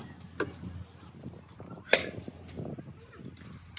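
Sharp metal knocks from steel bars being worked against a steaming sand casting mold and its steel flask: two loud strikes, at the start and about two seconds in, and two lighter ones, with faint voices under them.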